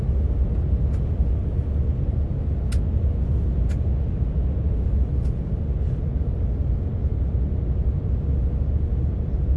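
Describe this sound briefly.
Steady low rumble of a train running, heard inside the passenger car, with a few faint clicks.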